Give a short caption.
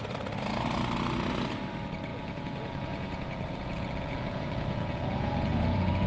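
Paramotor trike's engine and propeller running with a steady drone.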